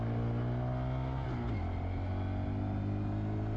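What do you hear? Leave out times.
Honda Grom's 125 cc single-cylinder engine under way, heard from the rider's seat while pulling up through the gears.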